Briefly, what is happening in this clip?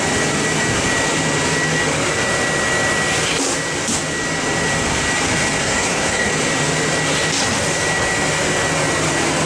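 A loud, steady drone of running machinery, with a thin high whine held throughout. A few brief knocks break through at intervals.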